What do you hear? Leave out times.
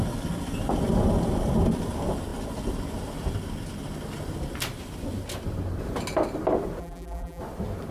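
Thunderstorm: steady rain hiss.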